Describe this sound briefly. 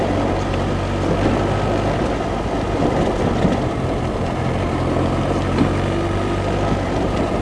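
A light propeller aircraft's piston engine running steadily at low power, as when taxiing or holding for take-off.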